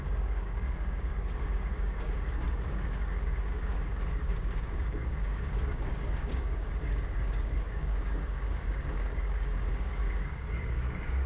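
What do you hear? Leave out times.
Humvee's diesel engine and drivetrain running under way on a dirt track, heard from inside the cab.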